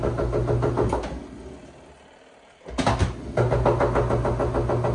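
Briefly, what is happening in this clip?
Spin-dryer motor of a Costway portable mini washer spinning a basket of soaking-wet laundry.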